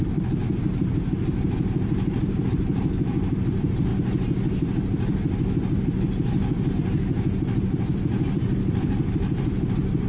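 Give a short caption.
Sri Lanka Railways Class M4 Canadian-built diesel locomotive's engine running at idle, heard close up by the engine hood: a loud, steady, evenly pulsing beat.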